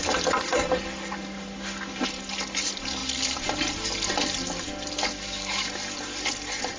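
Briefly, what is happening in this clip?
Wooden spoon stirring and tossing sauced spaghetti in a metal pan.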